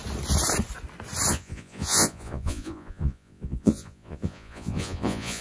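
Footsteps crunching in snow and gear being handled in irregular bursts, with a sharp knock about three and a half seconds in.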